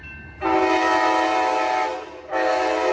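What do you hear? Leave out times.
Siemens SC-44 Charger locomotive's horn sounding five warning blasts, long and short, at grade crossings as the train comes along street-running track.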